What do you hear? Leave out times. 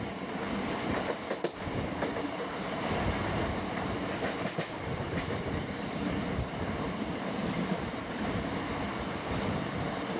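Wheels of the Andaman Express passenger train clattering over the rails as it runs, heard from on board: a loud, steady rumble with a faint steady hum running under it.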